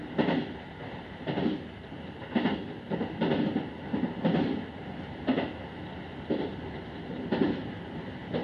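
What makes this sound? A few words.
train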